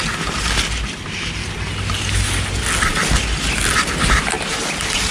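Tall reeds rustling as they brush against the body and camera, over a low rumble of wind on the microphone. One sharp click about four and a half seconds in.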